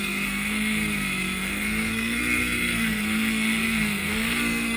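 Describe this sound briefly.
Yamaha snowmobile engine running under way, its pitch dipping and rising with the throttle.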